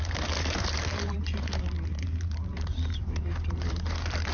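Plastic instant-noodle packets crinkling as a hand picks them up and handles them, a dense run of small crackles over a steady low hum.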